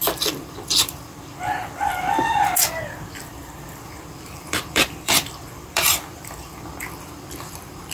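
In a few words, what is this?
cutlery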